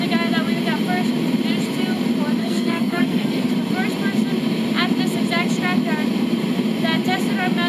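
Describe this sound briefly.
Steady low mechanical roar throughout, with short high chirps scattered over it.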